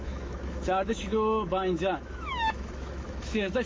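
A man's voice over the steady low hum of a vehicle engine, heard from inside the cab.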